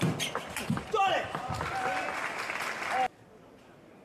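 Table tennis rally: the ball clicks quickly off the bats and table, about four hits a second, until the point ends about a second in. A loud shout follows, then crowd cheering and applause that cuts off suddenly a little after three seconds.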